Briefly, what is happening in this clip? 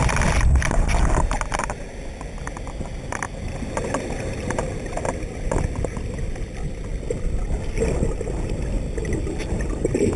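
Sea water heard through a camera in a waterproof housing, moving underwater.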